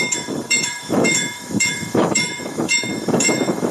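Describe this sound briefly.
Level crossing warning bell ringing steadily in an even, repeating rhythm while the barriers lower for an approaching freight train. Swells of low rumbling noise rise and fall underneath it.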